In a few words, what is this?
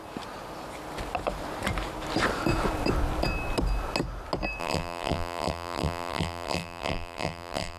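axe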